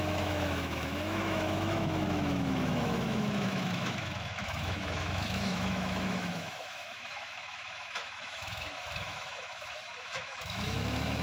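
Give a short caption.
Sonalika DI-50 RX tractor's diesel engine revving hard in two surges, its pitch climbing and falling, as the tractor drives up out of the pond through deep mud.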